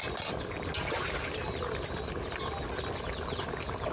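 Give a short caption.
Fish curry bubbling steadily at a boil in a wide metal pan.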